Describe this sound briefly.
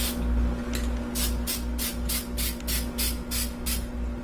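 Aerosol spray paint can hissing through a paper stencil.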